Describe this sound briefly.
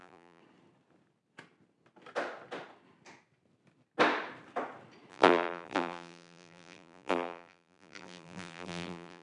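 Plastic parts and their clips being pressed by hand into a plastic car front bumper cover: a run of knocks and snaps with handling rustle between them.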